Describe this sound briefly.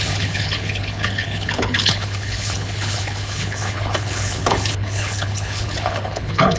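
Dishes being washed by hand in a stainless steel sink.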